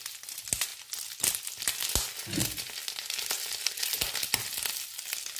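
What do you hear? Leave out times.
Bean patties frying in hot oil in a pan: a steady sizzle with frequent small crackling pops.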